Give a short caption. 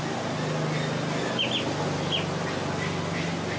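Ducklings peeping.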